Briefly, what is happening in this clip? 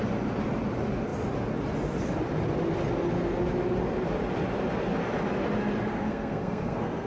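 Vintage R1–R9 series New York subway cars running through an underground station.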